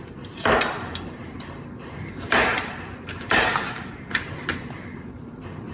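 A kitchen knife chopping carrots into chunks on a thin plastic cutting mat over a stone counter. There are three sharp, loud chops spaced a second or two apart and a couple of lighter cuts after them.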